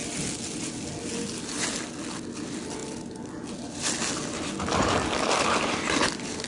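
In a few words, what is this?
plastic packaging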